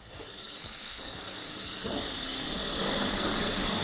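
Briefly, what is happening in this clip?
Cordless drill running with a twist bit, drilling through the metal inner panel of a van's rear door.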